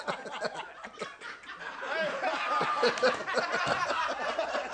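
A group of people laughing hard together, many voices overlapping.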